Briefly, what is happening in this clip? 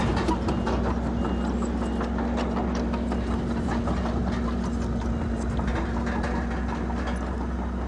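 Heavy earthmoving machinery at work: a diesel engine runs steadily, with scattered clanks and knocks.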